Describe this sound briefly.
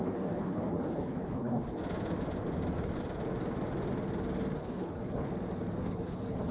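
Optare Solo single-deck diesel bus running on the road, heard from inside the saloon: a steady engine and drivetrain drone over tyre and road noise.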